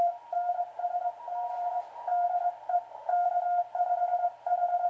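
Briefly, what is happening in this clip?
Morse code (CW) signal received on a Heathkit SB-301 shortwave receiver: a keyed tone of about 700 Hz coming in dots and dashes over a narrow band of hiss. The low note comes from a 400 Hz crystal CW filter taken from an SB-104, fitted in place of the standard filter that gave about a 1 kHz note.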